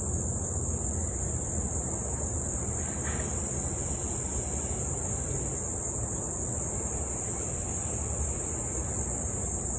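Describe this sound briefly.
Steady high-pitched chorus of insects, an unbroken drone over a low outdoor rumble, with no dog barking heard.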